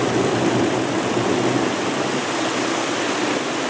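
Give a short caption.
Avro Lancaster bomber's Packard-built Merlin V-12 engines running steadily on the ground, several propellers turning, a steady loud rushing drone.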